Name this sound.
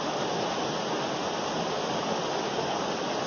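waterfall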